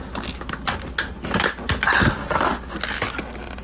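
Scissors snipping the plastic ties that hold a doll to its cardboard box insert, with crinkling and scattered clicks of plastic and cardboard packaging being handled.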